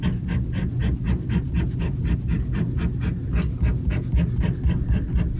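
Pen nib scratching on sketchbook paper in quick short strokes, about five a second, as a row of small hatching marks is drawn.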